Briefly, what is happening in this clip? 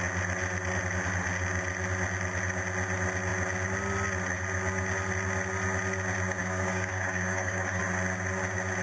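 Quadcopter's electric motors and propellers running steadily in flight, heard from the onboard camera as a loud droning hum with a whine.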